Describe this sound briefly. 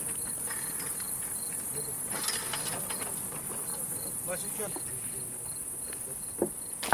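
Crickets chirping in grass at night.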